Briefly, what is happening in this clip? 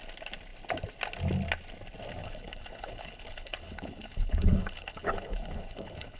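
Underwater ambience picked up by a submerged camera: a constant crackle of sharp clicks.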